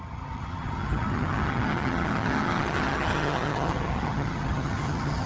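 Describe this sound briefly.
Road traffic beside the footpath.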